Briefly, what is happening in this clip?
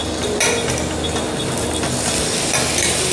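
Pineapple chunks spooned into a hot copper pan of butter and cane sugar, sizzling louder as more pieces go in. A metal spoon clinks sharply several times against the glass bowl and the pan.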